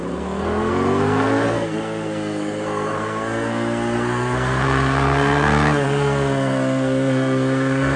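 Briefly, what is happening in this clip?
Yamaha MT-07's 689 cc parallel-twin engine being ridden hard.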